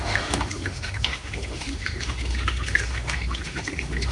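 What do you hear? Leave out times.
Water splashing and dripping in a plastic basin as hands clean and gut live eels, with many small splashes and drips throughout.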